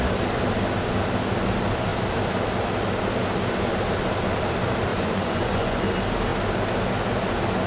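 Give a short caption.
Steady background hiss with a faint low hum, the room and recording noise left when nobody speaks.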